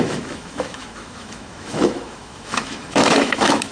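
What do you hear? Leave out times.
Sacks being swung and thrown onto grass: irregular rustles and soft thumps.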